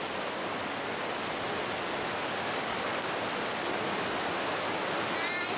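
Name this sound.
water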